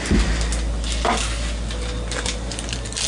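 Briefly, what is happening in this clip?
Foil trading-card pack and box packaging of a 2019 Bowman Sterling baseball box being handled and torn open by hand: irregular crinkling and rustling with scattered sharp clicks and snaps.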